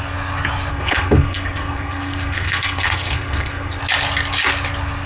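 Foil wrapper of a trading-card pack crinkling and tearing open in several short bursts, the loudest two close together near the end.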